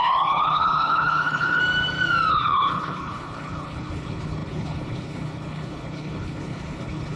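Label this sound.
siren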